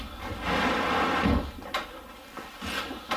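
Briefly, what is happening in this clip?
Large timber tongue-and-groove shed wall panels being handled and laid on a wooden workbench: a series of wooden knocks and heavy thumps.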